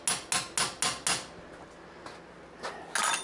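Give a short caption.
Hammer striking a hand-held chisel into hot Damascus steel.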